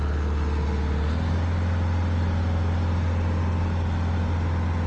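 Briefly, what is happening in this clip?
Rayco RG50 stump grinder's engine running steadily under load while its cutter wheel grinds out a stump.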